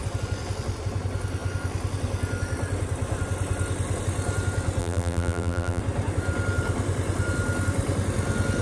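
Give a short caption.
Motorbike engine running steadily as it is ridden slowly, with wind on the microphone.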